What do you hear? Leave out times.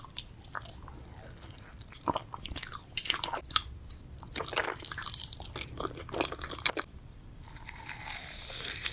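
Close-miked eating sounds of a person biting and chewing soft mochi: strawberry daifuku, pink mochi and a matcha crepe roll.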